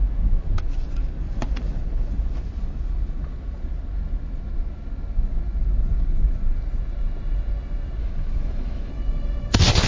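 Steady low rumble of a car being driven, heard from inside the cabin. A sudden loud burst comes near the end.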